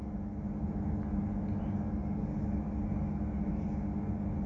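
Electric drill with a paddle mixer running at a steady hum, stirring cement grout and water in a bucket.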